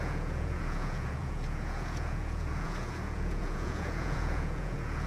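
Steady rushing of a swollen, flooded river, with wind buffeting the microphone and a steady low hum underneath.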